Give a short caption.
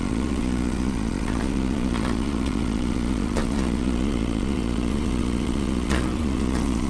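John Deere X595 garden tractor's engine running steadily.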